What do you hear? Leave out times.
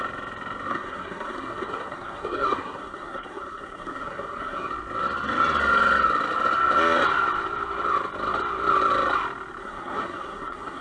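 Dirt bike engine running under way, its pitch rising and falling as the throttle opens and closes.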